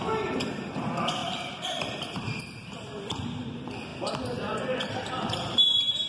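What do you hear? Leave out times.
A basketball being dribbled and bouncing on a hardwood gym floor during a game, under players and spectators calling out across the court.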